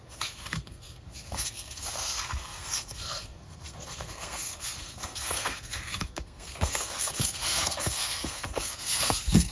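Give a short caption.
Paper sticker sheets handled and slid against one another, a continuous rustle with frequent light taps and flicks of the paper edges.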